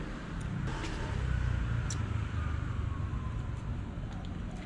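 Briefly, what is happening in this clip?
Road traffic rumbling.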